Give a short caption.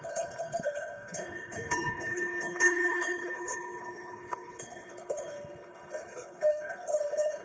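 Several cowbells on grazing cows clanking irregularly as the animals move. Bells of different pitches ring on and overlap.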